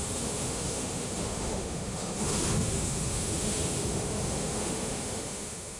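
Sea surf breaking on the beach: a wave crashes about two seconds in, and the wash eases off near the end.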